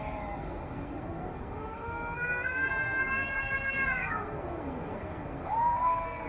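Domestic cats yowling in a territorial standoff: long, drawn-out wails that rise and fall in pitch. One trails off just after the start, a long one rises and falls through the middle, and another begins near the end.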